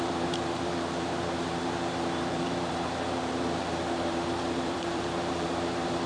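Steady mechanical drone with several held tones, as from a running motor or fan. Faint clicks sound over it, with a sharper plastic click near the end as the halves of the key fob case are pressed together.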